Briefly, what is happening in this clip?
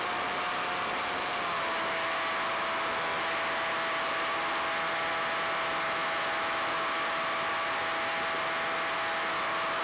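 Electric motor and pusher propeller of an Easystar foam model plane running steadily, a constant whine under a strong hiss of rushing air.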